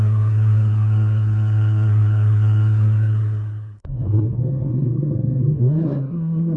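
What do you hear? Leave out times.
Dodge Charger Hellcat's supercharged 6.2-litre V8 running at a steady pitch.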